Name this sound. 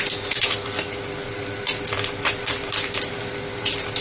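plastic film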